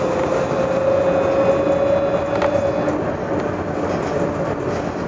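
Inside a Luas light-rail tram under way: a steady rumble of wheels on rail with a motor whine that rises slowly in pitch for the first few seconds as the tram gathers speed, then holds steady.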